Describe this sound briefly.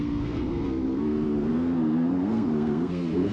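Yamaha 250 motocross bike's engine revving up and dropping back again and again under hard throttle, climbing in pitch through each gear and falling as the throttle is rolled off.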